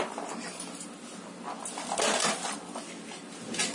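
Household items being handled and set down: a sharp knock about two seconds in, a softer one near the end, with light rustling between.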